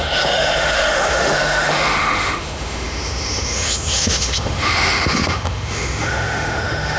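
RC rock crawler's brushless motor and geared transmission whining under throttle as it crawls over roots and rock. The whine drops away a bit under two and a half seconds in. Two sharp knocks follow, about three and a half and five seconds in, before the whine picks up again near the end.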